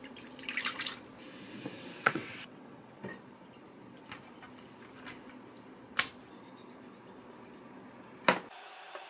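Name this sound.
tap water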